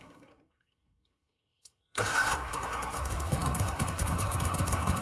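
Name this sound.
outboard motor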